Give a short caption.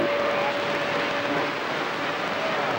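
CB radio receiving an empty channel: loud steady static hiss with faint whistling heterodyne tones drifting in and out.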